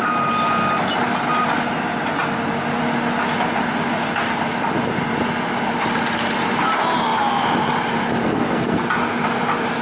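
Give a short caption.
Kobelco hydraulic excavator running steadily while its bucket breaks the building's wooden beams, with repeated cracks and knocks of splintering wood.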